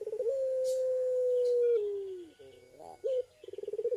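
Barbary dove (Streptopelia risoria) cooing. A quick rolling trill runs into one long, steady note, which drops in pitch and fades about two and a half seconds in. After a short pause and a brief note, the rolling trill starts again near the end.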